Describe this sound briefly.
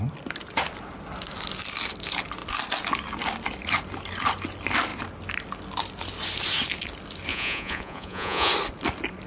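Biting into and chewing crispy Korean market-style fried chicken, the fried coating crunching with many sharp crackles.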